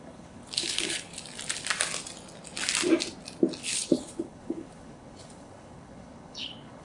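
Plastic cling wrap crinkling loudly in repeated handfuls as it is handled around a glass ramekin, with a few light knocks. Near the end come two short soft squishes as whipped cream is spooned onto the pudding.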